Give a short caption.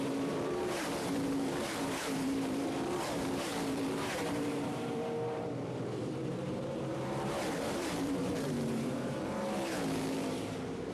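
Winged 360 sprint cars' V8 engines racing by at speed on a paved oval. Several cars pass close in turn, each a loud rush whose engine note drops in pitch as it goes by, over the steady drone of the rest of the field around the track.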